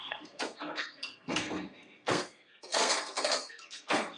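Kitchen clatter of plates, pans and cutlery being handled while a meal is served up: an irregular run of sharp clinks and knocks.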